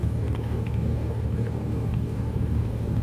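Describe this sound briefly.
Detroit Series 60 diesel of a 1999 Peterbilt 379 with straight pipes, running steadily under way with a deep, even drone heard from inside the cab.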